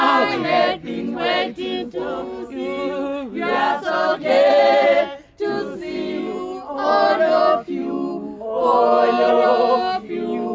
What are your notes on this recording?
two good-bye songs : “we are so happy to see you…” and, “taxi man, take me home…!”, You can find the entire list of recordings from that day archived here: